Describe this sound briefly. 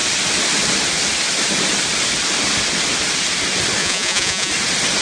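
Steady, even hiss of outdoor ambience, like rushing water or rain, with no distinct events.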